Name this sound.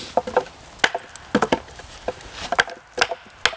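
wood splitting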